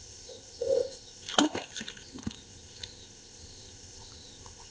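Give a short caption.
Insects chirping steadily.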